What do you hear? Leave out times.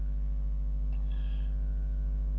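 Steady low electrical mains hum, buzzy with overtones, running unchanged at nearly speech level.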